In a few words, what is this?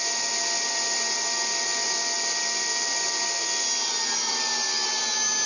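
table saw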